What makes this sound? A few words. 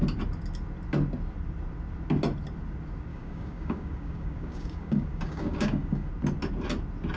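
hand tools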